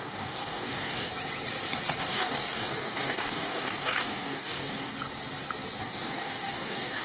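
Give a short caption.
A steady, high-pitched insect drone with no break, over scattered crackles of dry leaves rustled by a baby macaque moving in the leaf litter.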